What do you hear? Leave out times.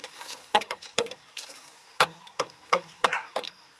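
Machete chopping into a green bamboo pole.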